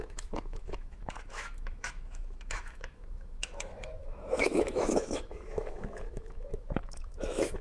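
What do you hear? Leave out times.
Close-up eating sounds of soft double-skin milk pudding taken off a metal spoon: many small wet mouth clicks and about five louder bursts, with the spoon scraping a foil cup.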